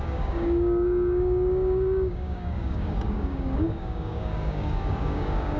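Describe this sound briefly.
Porsche 991.2 GT3 RS's 4.0-litre naturally aspirated flat-six at full throttle, heard inside the cabin. The pitch climbs steadily through each gear and drops sharply at several quick PDK upshifts, with brief lifts for corners, over a heavy low road and tyre rumble.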